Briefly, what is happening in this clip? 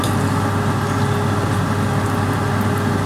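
Wooden spatula scraping stir-fried beef and vegetables out of a wok onto a serving plate.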